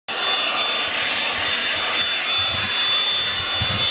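Cordless handheld vacuum running steadily, a rush of air with a high whine over it, as it picks up sanding dust from a towel. It cuts in abruptly a moment after the start.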